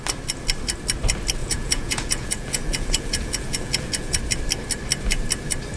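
Clock ticking rapidly and evenly, about five ticks a second, stopping near the end.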